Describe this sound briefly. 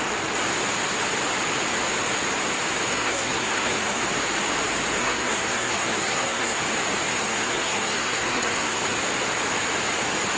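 Steady rush of river water running through rapids.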